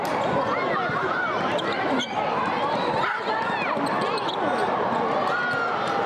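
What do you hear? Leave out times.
Sneakers squeaking on a hardwood basketball court, many short rising-and-falling squeals.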